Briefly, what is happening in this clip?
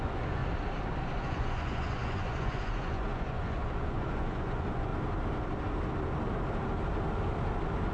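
A lorry driving on the road, heard from a camera under its chassis by the front wheel: a loud, steady rumble of tyres, engine and rushing air. A higher hiss fades in and out a few times.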